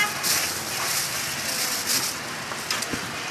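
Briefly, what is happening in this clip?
Steady street traffic noise.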